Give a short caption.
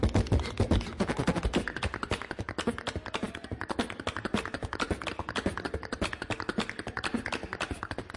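Live beatboxing with quick clicks and deep thumps, over rapid tapping footwork from a dancer on a stage floor.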